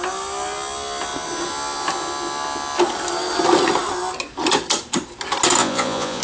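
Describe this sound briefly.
NEC VC-N20EU Betamax VCR's front cassette loader taking in a tape.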